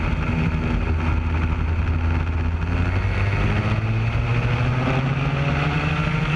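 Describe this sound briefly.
Raket-class racing kart's two-stroke engine heard close up, running at a steady low speed.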